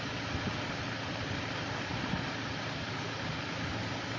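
Steady low hum with an even hiss of background noise, broken by a few faint ticks.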